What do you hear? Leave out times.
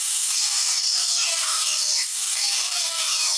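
Angle grinder with a metal-cutting disc cutting through a steel table saw blade: the motor's whine dips in pitch each time the disc bites in and rises back as the load eases, over the steady hiss of the cut.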